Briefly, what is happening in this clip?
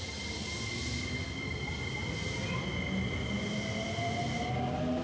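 Red Keikyu electric train pulling out: a whine from its traction motors rises slowly in pitch as it gathers speed over the rumble of its wheels.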